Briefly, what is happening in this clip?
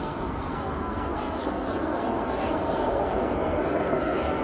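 Jet airliner engines.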